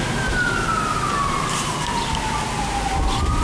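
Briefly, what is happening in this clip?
Siren in a slow wail, faint.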